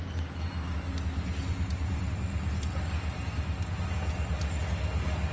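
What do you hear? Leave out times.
Diesel locomotive Boston & Maine 326 working in notch 8 (full throttle) as it approaches, a steady low drone that grows gradually louder.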